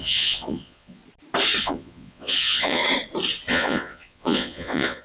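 Several short, faint, irregular hissing puffs of air escaping through soapy water at the head gasket of a Kohler Courage SV725 V-twin, with the cylinder on its compression stroke: the sign of an external head gasket leak.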